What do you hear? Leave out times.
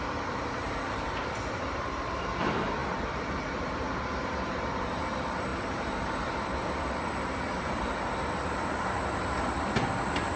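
Electric gear motor of a wax-melting mixer running steadily, turning the agitator in the stainless-steel barrel, with a thin high whine and a few light clicks.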